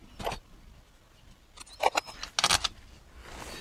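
A few faint, short metallic clicks of steel bolts being set into the bolt holes of a Honda CB125F crankcase: one about half a second in, then two louder ones about two seconds in.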